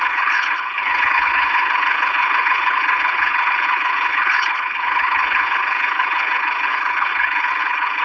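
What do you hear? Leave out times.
Small electric motor and gearbox of a homemade toy tractor whirring steadily as it pulls a plow through sand.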